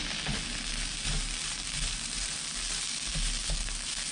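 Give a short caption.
Riced cauliflower and garlic sizzling in a frying pan while being stirred with a wooden spatula, with scattered scrapes and knocks.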